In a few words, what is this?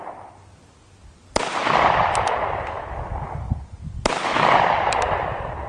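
revolver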